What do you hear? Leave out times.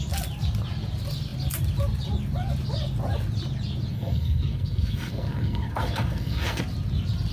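Irregular sharp snaps, knocks and clicks as sticks and charcoal are broken and handled at a bucket charcoal stove.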